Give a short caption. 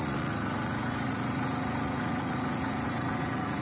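Fireman SPG2500 generator's single-cylinder 5.5 hp four-stroke engine running steadily at governed speed on LPG through an aftermarket dual-fuel carburettor, loaded by a 1500-watt electric kettle.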